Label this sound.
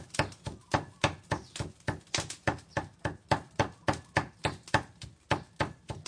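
cleaver chopping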